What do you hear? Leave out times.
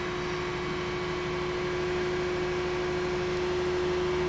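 Hydraulic power pack of a Biedenbach WABI-K.300 knuckleboom crane running under load with a steady, pitched hum.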